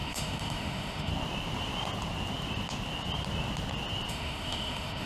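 Campfire crackling, with sharp pops at irregular moments, over a steady high trill of night insects.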